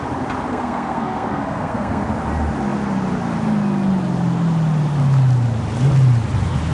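Audi RS6's twin-turbo 4.0 TFSI V8 through a Larini cat-back exhaust as the car drives up close, its revs falling steadily, with a brief louder burst a little after five and a half seconds in, where it is nearest.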